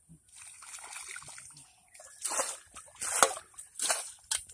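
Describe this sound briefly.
Muddy water being scooped with a metal bowl and thrown out of a shallow pool.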